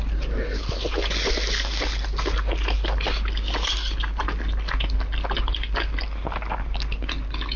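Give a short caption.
Close-miked eating of dumplings in chili oil.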